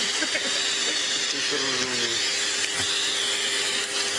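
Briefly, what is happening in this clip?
Vacuum cleaner running steadily, a constant motor whine over a loud airy hiss, its hose nozzle sucking at a cat's fur.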